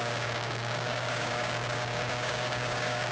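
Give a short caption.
Racing outboard engine of a tunnel-hull powerboat running flat out, heard from on board as a loud, steady drone.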